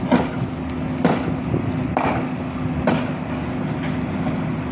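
Boat engine running with a steady low drone, with four sharp knocks, roughly one a second, over the first three seconds.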